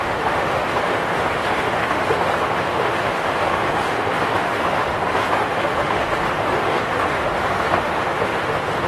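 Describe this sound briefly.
Steady rush and splash of sea water as a wire-mesh fish trap is hauled up beside a boat.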